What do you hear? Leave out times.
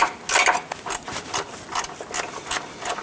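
Ratcheting wrench clicking in quick runs of strokes as it backs out a 10 mm bolt.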